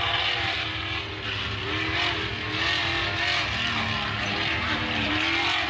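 Modified-class tuff truck engine revving hard on a dirt course, its pitch rising and falling with the throttle, with a drop in pitch near the end.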